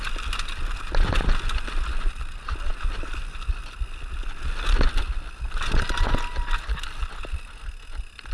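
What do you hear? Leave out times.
Mountain bike riding a dirt trail, heard from a bike-mounted camera: tyres rolling over dirt, the bike rattling and knocking over bumps, and wind buffeting the microphone as a constant low rumble.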